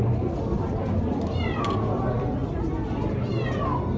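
A cat meowing twice, each call short and falling in pitch, over a background murmur of voices.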